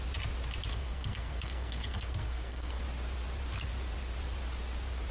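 Computer keyboard typing: a quick run of about a dozen keystrokes over the first two and a half seconds, then a single keystroke near four seconds in, as a password is typed at a prompt and Enter is pressed. A faint steady low hum sits underneath.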